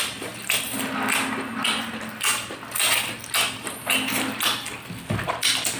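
Close-miked eating: spicy instant noodles slurped and chewed with wet mouth clicks, about two a second.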